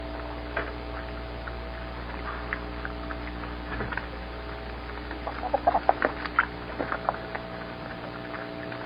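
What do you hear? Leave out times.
Hens clucking and chirping faintly.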